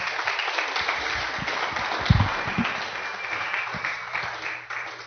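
Audience applauding, a dense patter of many hands that begins at once and tapers off toward the end, with a low thump about two seconds in.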